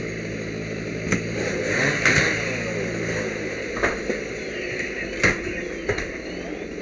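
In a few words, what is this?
engine and tools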